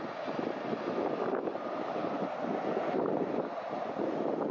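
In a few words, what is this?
truck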